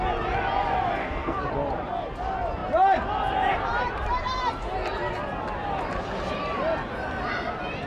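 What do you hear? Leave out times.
Football crowd and players shouting and calling out over open-air crowd noise.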